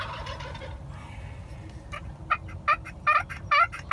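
Wild turkey calling: a rolling gobble at the start, then a run of about six sharp yelps that grow louder toward the end.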